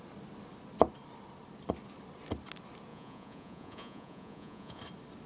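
A few light clicks and taps from small hard things being handled, the loudest about half a second in, with fainter ticks later.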